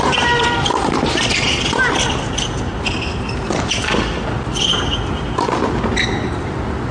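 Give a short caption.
Tennis rally in doubles on a hard court.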